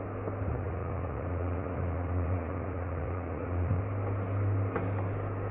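Induction cooktop humming steadily with its cooling fan running, the hum starting as the power setting is changed. A few light clicks of a spatula against the steel pan as the curry liquid is stirred.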